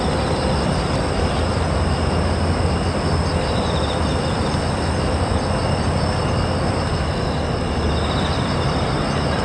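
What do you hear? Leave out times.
Night insects trilling steadily.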